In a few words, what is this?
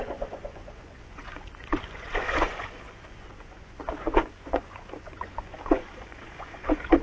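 boat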